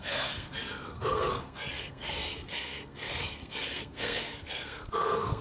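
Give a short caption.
A cyclist breathing hard close to the microphone while riding.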